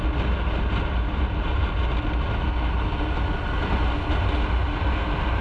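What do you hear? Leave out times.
Motorcycle engine running steadily while being ridden, over a heavy, even low rumble.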